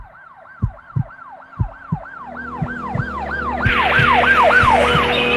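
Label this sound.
siren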